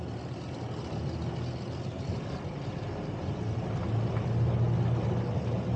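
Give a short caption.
M151 military jeep's four-cylinder engine running as the jeep drives, with road and wind noise.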